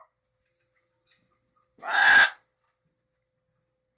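Blue-and-gold macaw giving one loud, harsh squawk about two seconds in, lasting about half a second.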